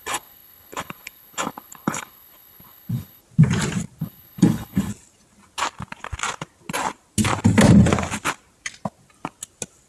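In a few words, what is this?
knocking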